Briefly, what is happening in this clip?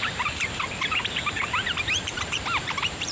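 Olive-winged bulbuls chattering.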